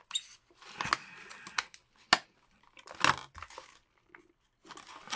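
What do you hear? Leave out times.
Rigid plastic clamshell packaging being cut and pried open with a knife. The plastic crackles and crinkles in irregular bursts, with sharp clicks and snaps.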